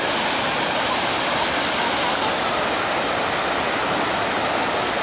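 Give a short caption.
Water falling in a wide sheet over the crest of a low dam and churning over the rocks below, a steady, unbroken rush.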